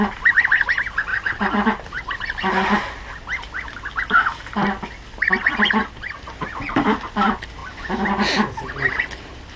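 Domestic geese calling with short honks and soft chattering gabble, coming in little clusters every second or so.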